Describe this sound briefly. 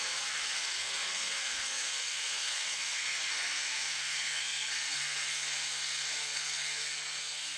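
Angle grinder running steadily while grinding into metal and throwing sparks, a continuous hiss and whine over the motor's hum.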